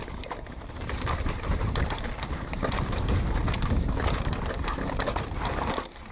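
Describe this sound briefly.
Mountain bike descending a rocky dirt and gravel trail: tyres crunching over loose stones and the bike rattling over bumps, with wind buffeting the camera microphone.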